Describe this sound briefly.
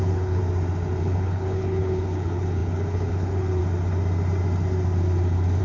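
Heavy diesel engine of a Komatsu bulldozer running continuously, a deep steady drone with a higher steady tone over it; the engine note shifts abruptly a few times.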